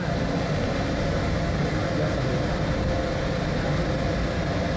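ÖBB Siemens Taurus electric locomotive standing with its cooling equipment running: a steady hum and rush of air with a faint constant tone.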